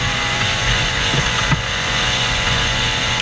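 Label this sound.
ATV engine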